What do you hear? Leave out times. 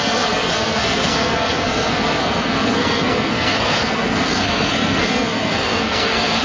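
Boeing 747 jet engines during a landing roll-out: a loud, steady rush of jet noise.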